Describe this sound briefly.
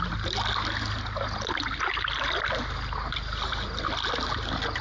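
Kayak and canoe paddles dipping into river water, with irregular splashes and drips from the strokes.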